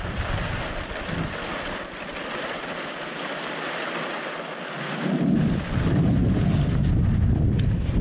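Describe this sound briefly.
Steady rain hissing.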